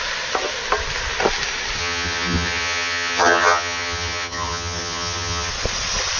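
A metal ladle stirs and clinks against a pan of potatoes and greens frying over a wood fire, with a faint sizzle. About four and a half seconds in, a loud steady hiss starts suddenly and then slowly fades.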